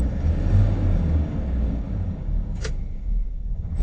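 Tata Ultra 814 truck's diesel engine idling smoothly just after start-up, heard from inside the cab as a steady low rumble. A faint sharp click comes about three seconds in, and a louder one just before the end.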